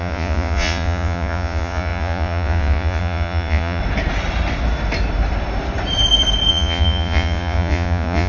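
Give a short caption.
Norfolk Southern freight train rolling past with a steady low rumble of diesel locomotives and cars on the rails.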